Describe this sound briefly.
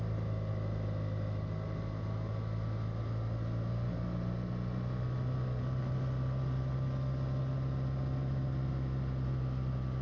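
BMW F800R's parallel-twin engine running as the motorcycle is ridden along a winding road, heard from the rider's helmet.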